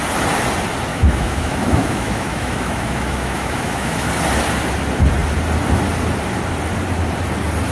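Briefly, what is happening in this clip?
Dancing water fountain's jets rushing and splashing down into the basin, a steady loud spray.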